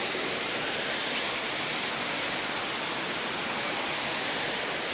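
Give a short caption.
Steady rush of flowing and falling water from the waterfalls and stream: an even hiss without breaks or changes.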